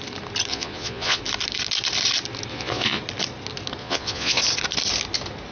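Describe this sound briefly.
Foil wrapper of a Donruss trading-card pack crinkling and being torn open by hand, in short rustling bursts with sharp clicks of the cards and packs being handled.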